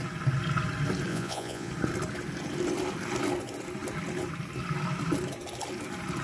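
Stick blender running on low, churning raw soap batter of oils and lye water in a stainless steel pot with a steady sloshing, liquid sound. The batter is being blended toward trace and is starting to thicken.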